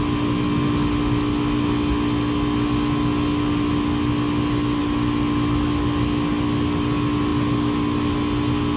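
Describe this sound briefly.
A steady, unchanging hum made of several held tones over a low rumble, with no clear clicks or other events.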